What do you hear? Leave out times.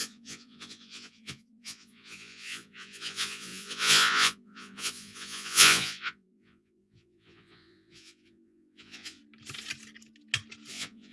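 Cardboard box and its packaging being handled and opened by hand: a run of short scrapes, rubs and rustles.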